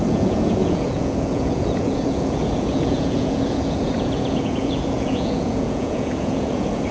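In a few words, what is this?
ambience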